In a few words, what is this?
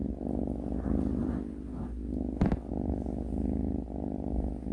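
cat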